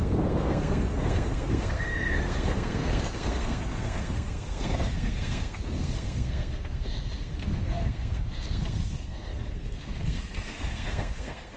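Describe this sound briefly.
Wind rushing over the rider-carried action camera's microphone as a downhill mountain bike runs at speed down a dirt track, mixed with tyre and bike noise over the rough ground.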